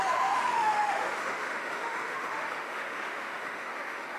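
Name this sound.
audience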